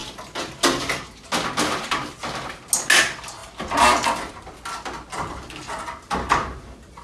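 Sheet-metal shelves scraping and clanking against the metal frame of a snake breeding rack as they are fitted: an irregular run of scrapes and knocks, the loudest a sharp knock about two and a half seconds in.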